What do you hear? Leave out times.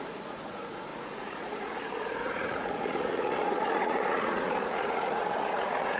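Class 37 and Class 47 diesel locomotives working under power as they haul a passenger train.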